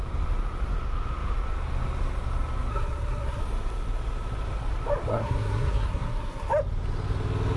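Honda Transalp 750's parallel-twin engine running under way, with heavy wind rumble on the rider's microphone. A dog barks twice, about four and a half and six and a half seconds in.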